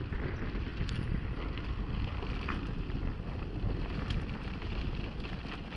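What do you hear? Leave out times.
Mountain bike rolling downhill on a loose gravel and dirt road, with steady wind noise on the camera microphone and tyre noise over the stones. Many short clicks and rattles from stones and the bike are scattered throughout.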